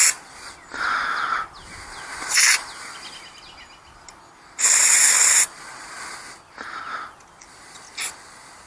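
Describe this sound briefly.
Aerosol carburetor cleaner sprayed through a thin extension straw into a carburetor's passages, in about eight short hissing bursts.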